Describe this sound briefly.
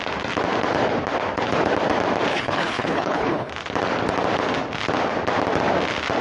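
Aerial fireworks going off in a dense, continuous stream of overlapping bangs and crackles, with no pause between them.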